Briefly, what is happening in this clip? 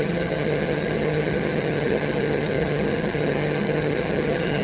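Indoor skydiving vertical wind tunnel: a steady rush of air through the flight chamber, heard from inside the airflow, with a steady low hum underneath.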